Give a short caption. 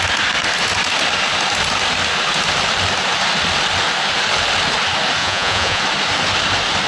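HO scale model train running along the track, its wheels giving a dense, even patter of fine clicks.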